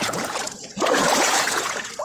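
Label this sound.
fish splashing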